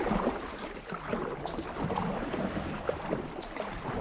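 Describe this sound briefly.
Kayak paddle strokes splashing through river water, with wind on the microphone and scattered small knocks and drips.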